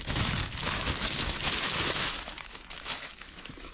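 Crinkling and rustling of packaging as a handbag is handled, heavy for the first couple of seconds and then tailing off.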